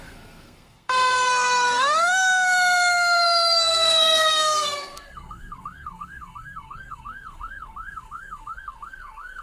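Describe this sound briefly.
Emergency vehicle sirens in a run of short clips. First comes a loud wail sweeping slowly up and down in pitch.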